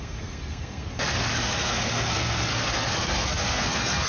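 Steady hiss of heavy rain, cutting in abruptly about a second in after a faint low rumble.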